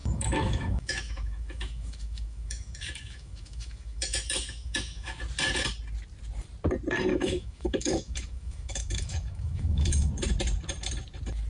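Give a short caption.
Spanners working the nuts and bolts that hold a swan neck tow ball to its mounting plate: irregular metallic clicks and clanks as the fasteners are fitted and tightened.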